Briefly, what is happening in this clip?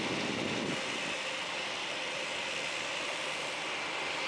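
Jet engines of a Boeing 737 on final approach.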